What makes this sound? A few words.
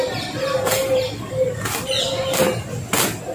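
towel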